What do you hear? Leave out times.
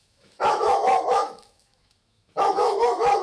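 A dog vocalizing close to the microphone.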